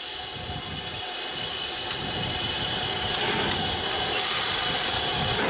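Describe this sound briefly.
BR Standard Class 5 4-6-0 steam locomotive No. 73082 starting a train.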